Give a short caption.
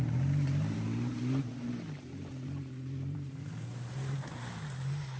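Mitsubishi Montero's engine revving in rising bursts as it works over rough off-road ground.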